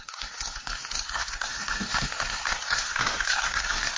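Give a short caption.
A moment of dead silence.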